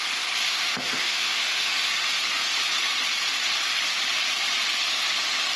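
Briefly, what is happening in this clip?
Salmon belly pieces sizzling in a hot cast-iron skillet with teriyaki sauce in the pan.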